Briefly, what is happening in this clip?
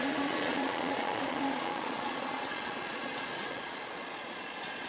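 Passenger coaches of an express train, hauled by an EP20 electric locomotive, passing at speed: a continuous rush of steel wheels on rail with scattered clicks over the rail joints.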